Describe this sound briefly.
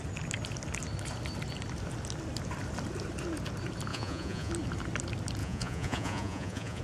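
Cats and kittens eating from a food tray: many small, irregular clicks and smacks of chewing, over a steady low background rumble.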